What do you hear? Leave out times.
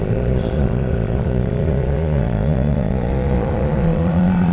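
Honda Fireblade's inline-four engine pulling steadily under acceleration, its note rising slowly and smoothly in one gear.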